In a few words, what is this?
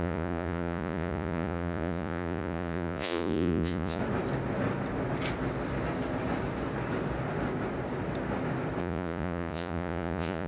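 rifle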